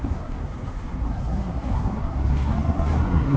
Av. Panorama, Valle del Campestre, León, Gto., Mexico - Caminando por la acera del parque panorama.
Walking down the park sidewalk panorama.
I made this recording on February 27, 2020, at 6:53 p.m.
I used a Tascam DR-05X with its built-in microphones and a Tascam WS-11 windshield.
Original Recording:
Type: Stereo
Esta grabación la hice el 27 de febrero 2020 a las 18:53 horas.
27 February 2020, 18:53